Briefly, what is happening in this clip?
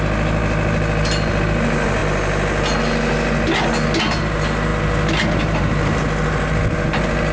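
Diesel engine of a small Caterpillar tracked excavator running steadily while the levers are worked, its tone shifting slightly as the hydraulics take load. Short sharp knocks come now and then, about a dozen in all.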